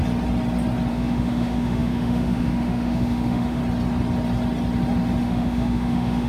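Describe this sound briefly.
Steady electric hum of saltwater aquarium pumps running.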